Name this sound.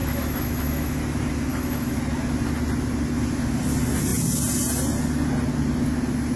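machinery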